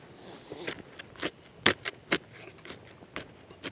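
Sharpened hardwood digging stick jabbing and scraping into wet, muddy soil, a string of short irregular crunches and scrapes as the ground is broken up.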